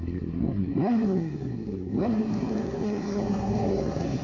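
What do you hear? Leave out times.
Sport bike engine idling at a drag strip start line and revved in a few short blips.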